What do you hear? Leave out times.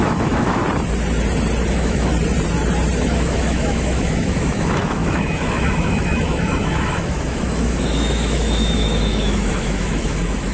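Wind buffeting the microphone while riding in a moving vehicle, a steady rush with the vehicle's engine and road rumble underneath.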